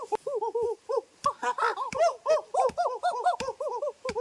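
Many birds calling at once in short, rapid, arched calls that overlap one another, with a few sharp clicks among them.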